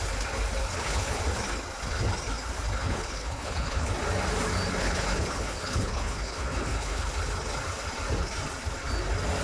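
Twin engines of a motor yacht running at slow manoeuvring speed, a steady low rumble under a noisy haze.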